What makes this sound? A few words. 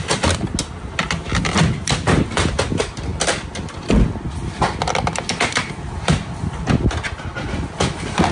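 clicking objects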